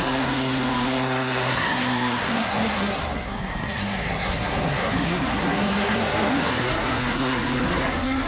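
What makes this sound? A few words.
paramotor engine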